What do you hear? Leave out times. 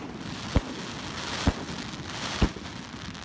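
2-inch, 50-shot fireworks cake firing.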